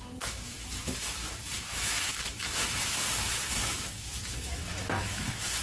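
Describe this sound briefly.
Bubble wrap and plastic film being cut and peeled off a sheet-aluminum skid plate: crinkling and rustling, with three sharp clicks along the way.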